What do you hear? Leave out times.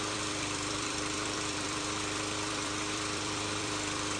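Briggs & Stratton engine of a new Troy-Bilt TB110 push mower starting on the first pull, its first start with fresh oil and fuel.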